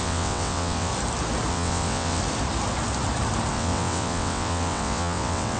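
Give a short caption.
Very heavy rain falling steadily on clay-tile roofs and muddy ground, an even, unbroken hiss of rain.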